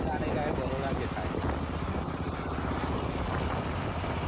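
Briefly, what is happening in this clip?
Motorcycle ride: wind rushing over the microphone together with the bike's engine and road noise.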